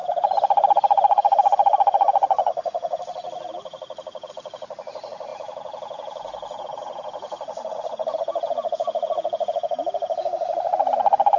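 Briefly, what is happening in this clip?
Male Rhinella toad giving its courtship trill.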